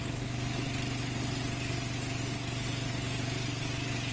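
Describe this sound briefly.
A small wooden boat's motor running steadily, holding an even pitch throughout.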